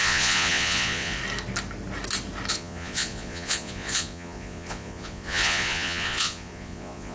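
Daiwa spinning reel worked by hand: a short whir as the handle is cranked, then a run of sharp metallic clicks about two a second as the bail arm is flipped, and a second brief whir ending in one loud click. The seller says the reel is somewhat dry of grease.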